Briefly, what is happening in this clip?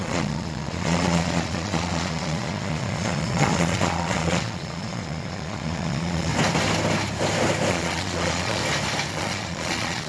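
A Ditch Witch SK1550 mini skid steer's engine and a wood chipper's engine run together.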